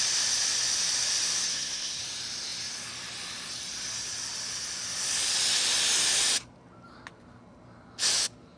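Wasp and hornet insecticide aerosol can spraying with a loud hiss in one long blast of about six and a half seconds, then a short second burst near the end.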